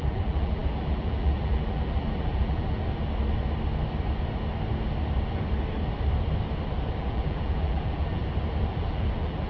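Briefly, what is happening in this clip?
Steady rushing cockpit noise of an Airbus A320 in flight, mostly airflow and ventilation, deep and unchanging.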